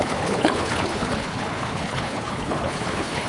八代灣, Koto island - Tide and Wave
Hiding inside Rocks, Tide and Wave
Zoom H2n MS+XY
29 October 2014, ~17:00